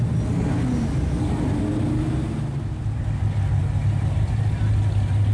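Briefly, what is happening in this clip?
A Ferrari 458 Italia's V8 pulling away.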